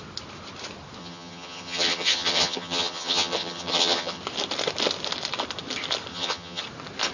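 Small clear plastic zip bag crinkling as it is handled and worked open, a dense run of crackles starting about two seconds in. A single sharp click near the end.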